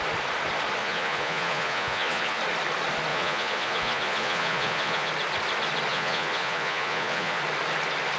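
Steady rushing noise of river water, with a faint rapid ticking in the middle.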